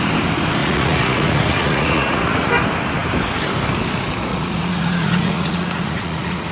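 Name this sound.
road traffic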